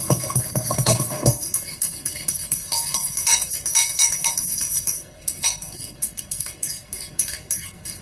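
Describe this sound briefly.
Fork whisking beaten egg and milk in a ceramic bowl, the metal tines clinking rapidly and evenly against the bowl's sides, with a couple of louder knocks of fork on bowl.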